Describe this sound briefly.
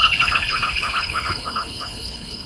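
Bush ambience: insects trilling steadily.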